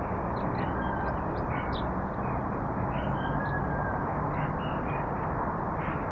вулиця Ємельянова, Костянтинівка, Донецька область, Украина - Звуки у реки
Морозная свежесть и звуки атмосферы на берегу реки в промышленной зоне
Kostiantynivka, Donetska oblast, Ukraine, December 2018